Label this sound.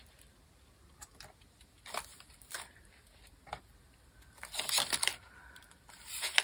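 paper pages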